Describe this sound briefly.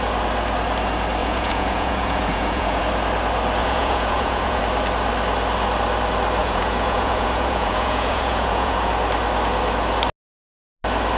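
Core drilling rig's engine running steadily, with short runs of sharp metallic taps as the core barrel's inner tube is knocked to free the core.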